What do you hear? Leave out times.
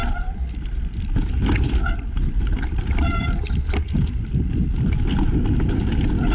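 Mountain bike ridden fast down a rocky dirt trail, heard from a rider-mounted action camera: a steady rush of wind and tyre noise with knocks and rattles as the bike rolls over rock. A high-pitched whine from the bike comes and goes several times.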